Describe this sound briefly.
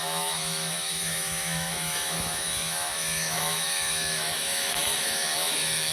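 Wahl professional electric pet clippers running with a steady buzz as they shave through a Persian cat's thick coat.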